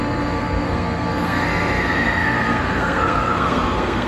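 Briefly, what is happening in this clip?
IR Ishikawa Railway 521 series electric multiple unit standing at a platform, its onboard equipment giving a steady hum and rumble.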